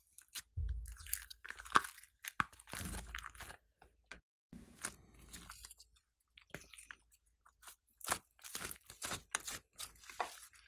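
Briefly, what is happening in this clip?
Hands pulling, stretching and folding a sticky slime, making irregular wet clicks and crackles.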